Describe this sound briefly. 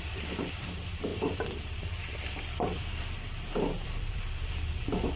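Onions and freshly added tomatoes frying in oil, sizzling steadily, while a wooden spatula stirs them, giving about a dozen short, irregular knocks and scrapes against the pan.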